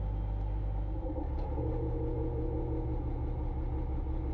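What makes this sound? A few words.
tow truck engine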